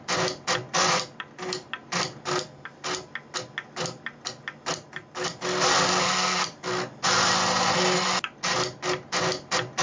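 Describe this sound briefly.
Mechanical clatter of a printing machine.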